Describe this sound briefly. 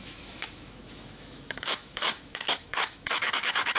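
Edge of a cherty mudstone biface being ground with a hand-held abrader: a few separate scrapes.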